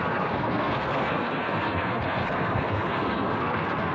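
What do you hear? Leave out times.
Electric skateboard riding on pavement on 127 mm airless TPU wheels: a steady rush of wind on the board-mounted microphone mixed with wheel rolling noise and a faint motor whine.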